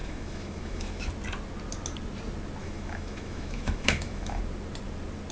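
Computer keyboard keys and mouse buttons clicking at irregular intervals, the loudest click about four seconds in, over a low steady hum.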